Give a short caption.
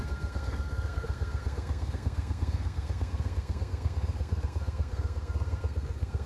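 BMW R1100RT's flat-twin boxer engine idling steadily, with a quick, even pulsing beat.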